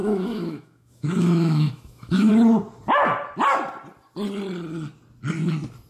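Dachshund growling and barking in a string of about eight short bursts, play-growls while it wrestles with a person's hand.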